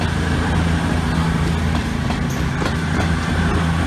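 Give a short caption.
Avanti West Coast Class 390 Pendolino electric train running past, with a steady low electrical hum and wheels clicking over the rail joints.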